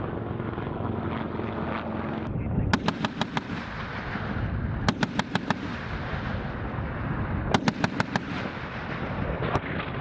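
Three short bursts of automatic gunfire, each about five or six rapid shots, a couple of seconds apart, with a few single shots near the end. Under them is the steady noise of an AH-1Z Viper attack helicopter's rotors and engines.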